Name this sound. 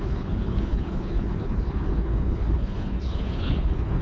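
bird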